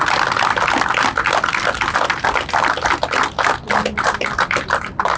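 A crowd applauding: many quick hand claps that thin out and stop near the end.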